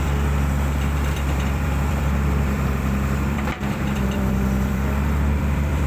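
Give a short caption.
Hydraulic excavator's diesel engine running steadily, heard from the operator's cab, its low tone rising and easing a little as the boom and bucket dig and lift wet mud.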